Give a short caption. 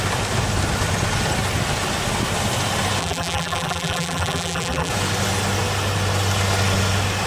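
Diesel engines of Kubota rice combine harvesters running steadily as they cut rice.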